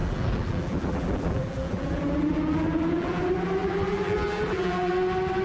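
Sport motorcycle engine under acceleration inside a road tunnel, its pitch climbing steadily from about a second in, dipping slightly a little past halfway, then holding high.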